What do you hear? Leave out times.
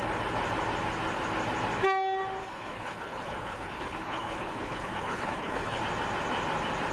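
XPT diesel power car running steadily while stationary.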